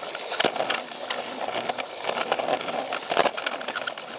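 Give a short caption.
A Plarail toy train's small battery motor and gearbox running steadily, heard up close from on board. Its plastic wheels rattle along the plastic track, with frequent irregular clicks.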